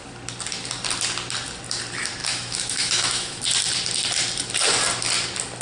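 Foil wrapper of a Magic: The Gathering booster pack crinkling and tearing as it is pulled open by hand, in irregular crackles that grow louder past the middle.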